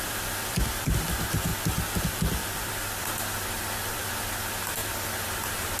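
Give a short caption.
Computer keyboard being typed on in two quick runs of key clicks.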